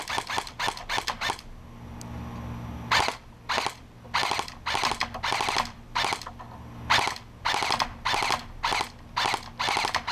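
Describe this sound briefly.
Ares AM013 electric airsoft rifle firing at a BB trap.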